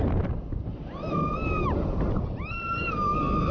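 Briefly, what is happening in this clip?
Rushing wind buffeting the microphone as the thrill ride's arm swings the rider through the air, with three high, held screams from riders.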